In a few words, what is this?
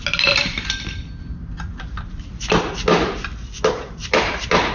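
ratchet wrench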